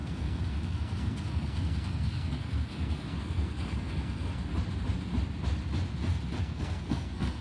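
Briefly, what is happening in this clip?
Freight train of flatcars loaded with steel coils rolling past close by: a steady heavy rumble of wheels on rail.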